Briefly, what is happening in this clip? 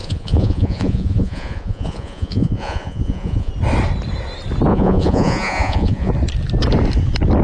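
Handling noise close to the microphone as a landed striped bass is held and unhooked, with scattered rustles and knocks over a steady low rumble of wind and surf.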